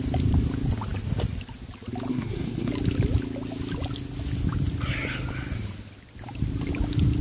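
A man blowing a low, hooting whistle through cupped hands, three long steady notes with the middle one the longest, over a low wind rumble and lapping water.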